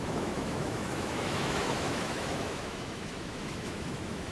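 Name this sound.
rushing noise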